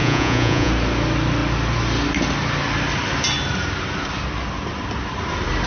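Two sharp, light clicks about a second apart as metal tweezers and small parts are set down on the workbench, over a steady low background hum.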